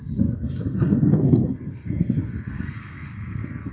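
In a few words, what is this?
wind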